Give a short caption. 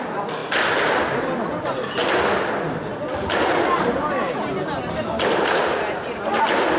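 A squash rally.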